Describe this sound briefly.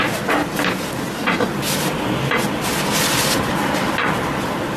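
Long thin wooden rolling pin rolling out dough on a floured wooden tabletop: scattered light knocks and clicks, in small clusters, as the pin rolls and taps against the board.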